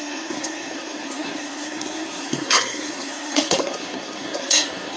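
Glass pan lid clinking against the rim of a metal kadai as it is set on and settled, several sharp clinks in the second half, over a steady hum.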